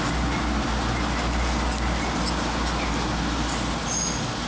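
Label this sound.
vehicle engine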